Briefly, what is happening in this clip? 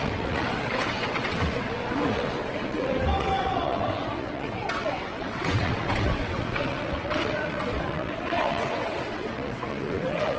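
Ice hockey rink ambience: indistinct voices of spectators and players echoing in the arena, with skates scraping the ice and several sharp clacks of sticks and puck.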